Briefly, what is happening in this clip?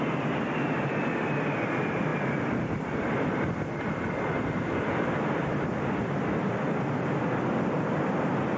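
Four-engined jet airliners' engines running on the ground, a loud, steady rumble. Over it a high turbine whine rises.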